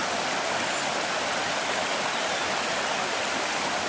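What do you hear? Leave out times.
Rushing water of a rocky forest stream, a steady, unbroken noise.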